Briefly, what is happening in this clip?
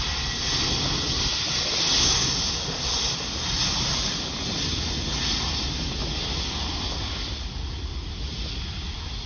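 Twin-engine jet airliner spooling up for its takeoff roll.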